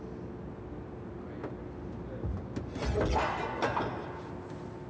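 A few knocks and a scraping shuffle, loudest about three seconds in, as a 120mm tank round is handled in a wooden turret mock-up, over a steady hum.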